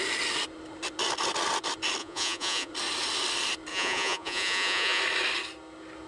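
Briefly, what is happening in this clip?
Wood lathe running with a steady motor hum while a turning tool cuts a spinning blank of walnut and epoxy: a rough scraping hiss that breaks off each time the tool lifts away and starts again.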